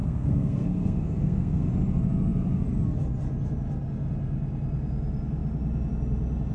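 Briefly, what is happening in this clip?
MAN NG 313 articulated city bus under way, heard from inside.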